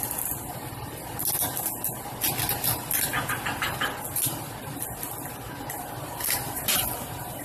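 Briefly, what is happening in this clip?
Cooked shrimp being peeled by hand: scattered short crackles and snaps of the shells breaking, some in quick little clusters, over a low room hiss.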